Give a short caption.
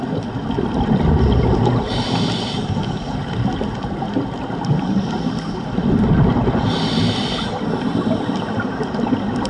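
Scuba diver breathing through a regulator underwater.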